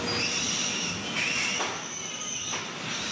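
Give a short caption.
Piglets squealing again and again, shrill and loud, as they are handled for teeth cutting.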